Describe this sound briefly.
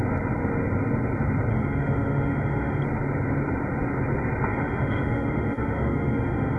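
Steady rushing, rumbling noise, even throughout, heard through a video call's narrow-band audio.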